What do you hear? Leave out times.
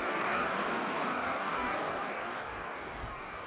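Airbus A330-300 airliner's jet engines running loud on the runway during the landing rollout, spoilers up.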